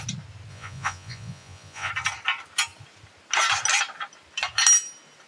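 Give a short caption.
Steel plates of a woven-wire strainer board clinking and rattling against each other and the wire netting as the clamp plate is set and shifted into place, in several short bursts of clinks.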